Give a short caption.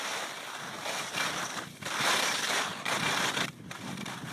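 Skis scraping and chattering over hard-packed snow during a fast downhill run, with wind buffeting the microphone.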